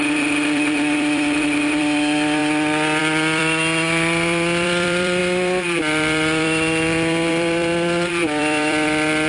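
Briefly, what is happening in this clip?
Kawasaki KR150's two-stroke single-cylinder engine at full throttle on a race track.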